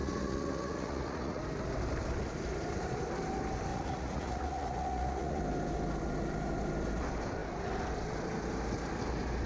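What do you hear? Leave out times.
Racing kart engine running hard, heard from on board; its note climbs under acceleration and drops as the driver lifts for corners, several times over.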